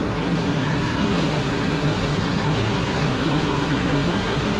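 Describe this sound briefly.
Water rushing steadily over a rock weir.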